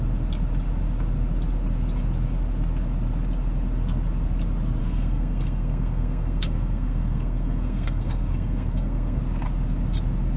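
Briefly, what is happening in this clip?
Steady low hum of a car idling, heard inside the cabin, with faint scattered clicks and rustles of fries being eaten from a paper carton.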